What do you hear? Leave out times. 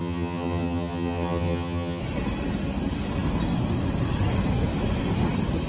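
Covered hopper cars of a grain train rolling steadily past at a grade crossing: the continuous deep rumble and rattle of steel wheels on the rails.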